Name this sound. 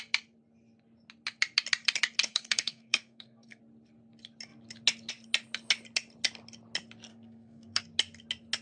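toy blocks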